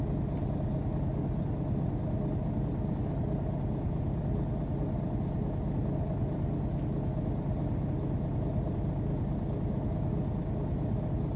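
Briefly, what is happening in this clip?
Mercedes-Benz O530 Citaro Facelift city bus heard from inside the passenger cabin while driving at a steady speed: an even engine and road drone.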